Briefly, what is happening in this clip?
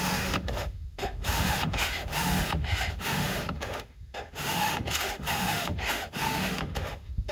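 A 7/32-inch round chainsaw file rasping across the cutter teeth of a Husqvarna 572 XP's chain in quick repeated strokes.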